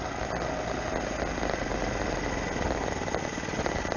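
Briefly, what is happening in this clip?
Mini bike's small engine running steadily as it rides along, mixed with wind on the camera's microphone.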